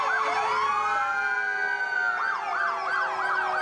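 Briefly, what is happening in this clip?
Several fire-apparatus sirens sounding at once, overlapping wail and fast yelp tones.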